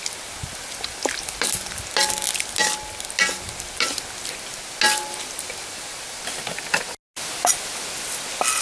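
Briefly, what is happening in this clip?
A knife chopping garlic on a round wooden chopping block.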